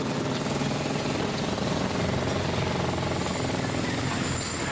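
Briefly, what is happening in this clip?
Jackhammer breaking concrete: a rapid, continuous hammering that keeps an even level throughout.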